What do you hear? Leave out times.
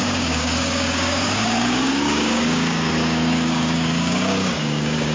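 Isuzu Trooper's engine pulling the truck up a dirt trail.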